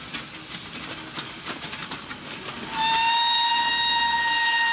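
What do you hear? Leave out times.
Goods wagons and a brake van hauled by a Lancashire & Yorkshire Railway 'Pug' 0-4-0 saddle-tank steam locomotive roll past, wheels clicking over the rail joints.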